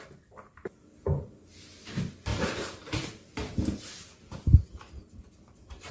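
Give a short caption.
Wooden rice paddle cutting and turning vinegared sushi rice in a wooden sushi tub (hangiri): a run of irregular scraping strokes and knocks of wood on wood.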